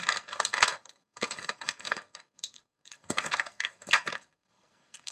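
Plastic lipstick and lip gloss tubes clicking and clattering against one another as they are sorted through by hand, in several bursts of rapid clicks.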